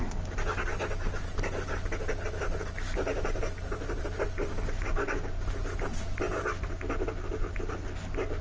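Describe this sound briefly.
Lamy Dialog cc fountain pen's gold nib writing quickly across notebook paper: a run of soft, short scratching strokes over a steady low hum. The nib is very wet and bouncy and writes without any trouble.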